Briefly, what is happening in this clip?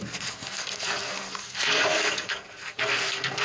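Wet leaf litter and twigs rustling and crackling in irregular bursts, with scattered taps and patters.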